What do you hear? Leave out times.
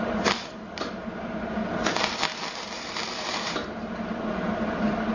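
MIG welder tacking a steel rod onto a truck wheel rim.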